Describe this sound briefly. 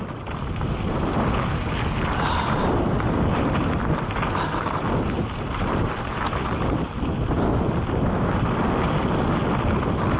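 Wind rushing over the microphone with the rattle and clatter of a mountain bike riding fast downhill over a rocky trail, with many small knocks as the wheels hit stones.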